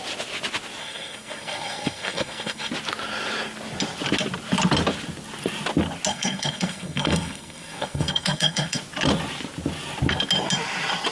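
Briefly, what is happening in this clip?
Ratcheting hand pipe threader cutting threads on a pipe held in a vise.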